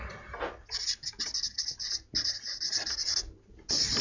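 Marker pen scratching across flip chart paper in a run of short strokes, from about a second in, with a brief pause near the end before more writing.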